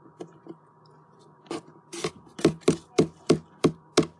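Knocking on a cardboard box, heard from inside it: a few faint taps, then from about halfway through a regular run of sharp knocks, about three a second, each with a short hollow ring of the box.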